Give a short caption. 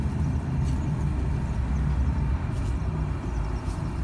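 Steady low hum of a commercial gas-fired yakitori grill running, with faint scattered crackles from the chicken skewers cooking over the burners.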